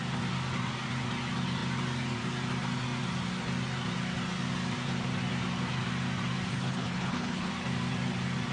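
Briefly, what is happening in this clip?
Gas-engine pressure washer running steadily, with the noise of its high-pressure water spray hitting concrete.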